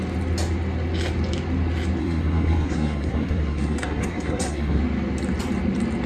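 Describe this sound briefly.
Close-miked eating of a seafood boil.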